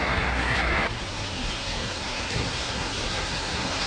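Water sloshing steadily as someone wades through shin-deep floodwater in rubber boots. It cuts off abruptly about a second in, leaving a quieter, even noisy background.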